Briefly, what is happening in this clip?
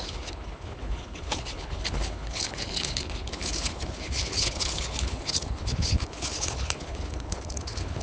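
Dry, brown rollinia leaves crackling and rustling as they are handled.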